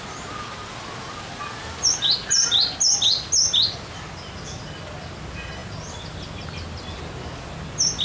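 Cinereous tit (glatik batu) singing a rapidly repeated two-note phrase, a high note dropping to a lower one. It sings the phrase about four times in a row one and a half seconds in, then three more times near the end.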